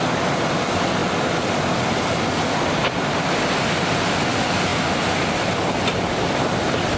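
Fire hose streams spraying water onto a burning car, a steady rushing hiss of water and steam with a low rumble underneath.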